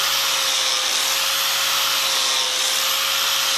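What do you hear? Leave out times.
Electric angle grinder with an abrasive deburring wheel, smoothing the machined edges of a cast iron part.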